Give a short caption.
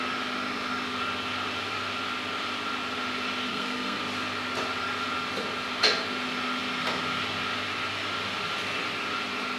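Mini Bound A4 desktop perfect binding machine running with a steady hum.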